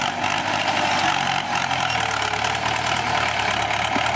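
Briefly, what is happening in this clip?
Ford 6610 tractor's four-cylinder diesel engine running steadily while the tractor works its sugarcane grab loader, the engine note rising and dipping slightly with the load.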